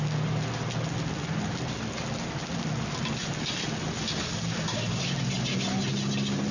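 Steel spatula scraping and clanking against a wok as fried rice is stir-fried over high heat, with quick strokes from about halfway through. Behind it is a steady rushing sizzle and a low hum that rises in pitch near the end.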